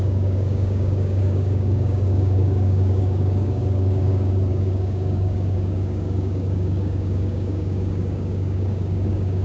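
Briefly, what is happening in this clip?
Arvor motor boat's MerCruiser diesel engine running steadily at cruising speed, a constant deep drone, with the wake rushing and churning behind the stern.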